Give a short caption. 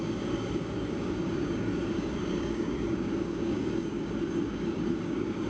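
Boeing 747-400 freighter's four turbofan engines running at taxi power: a steady jet rumble with several held high-pitched whines.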